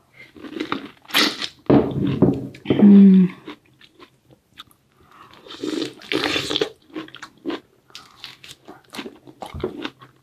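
A person eating fresh orange segments: wet bites, sucking juice from a segment and chewing, in irregular bursts with short pauses.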